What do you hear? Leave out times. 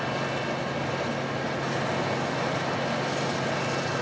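Large farm tractor's diesel engine running steadily while hauling a loaded silage trailer, a constant low hum with little change.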